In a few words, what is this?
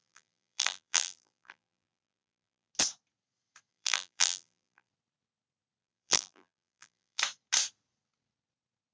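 airsoft rifle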